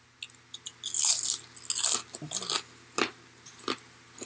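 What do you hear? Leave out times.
Crunching and chewing of a crispy fried pork rind (Baken-ets pork skin) spread with pumpkin seed butter, close to the microphone.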